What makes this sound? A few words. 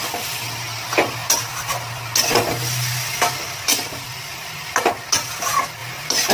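spatula stirring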